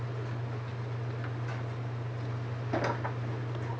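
A few faint clicks and knocks of a plastic push-walker toy being handled, over a steady low hum.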